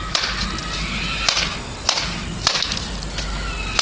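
Machete blade chopping into wood: six sharp strikes at uneven intervals, two of them in quick succession near the middle.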